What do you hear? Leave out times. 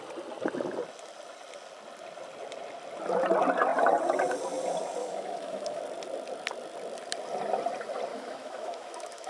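Underwater scuba ambience muffled through a camera housing.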